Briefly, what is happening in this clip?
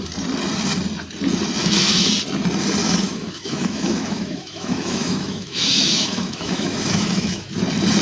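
Milk squirting by hand from a cow's teats into a steel milk pail.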